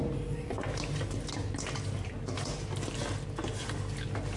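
Hands rubbing raw chicken pieces in a thick, wet tomato-paste-and-spice marinade in a stainless steel bowl: soft squelching with many small scattered ticks and taps.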